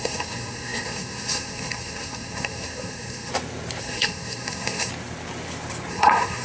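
Hands handling and working open a sealed trading card box: faint rubbing and small ticks, a sharp click about four seconds in, and a louder snap a little after six seconds.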